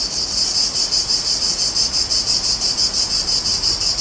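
Insects chirping in a steady high trill, pulsing rapidly and evenly.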